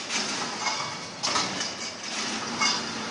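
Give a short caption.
Brick force mesh welding machine running.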